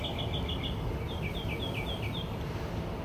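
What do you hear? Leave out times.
Small birds chirping in short bursts of quick, high notes, several times, over a steady low background of outdoor noise.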